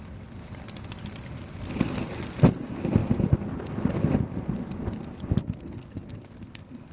Yonghe, New Taipei City - Thunderstorm
Thunderstorm, Sony ECM-MS907, Sony Hi-MD MZ-RH1
板橋區 (Banqiao), 新北市 (New Taipei City), 中華民國, 28 June 2011